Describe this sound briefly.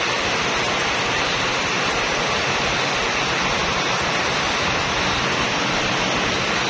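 Rows of belt-driven yarn-winding machines running together: a steady, even rushing noise with no distinct beat or tone.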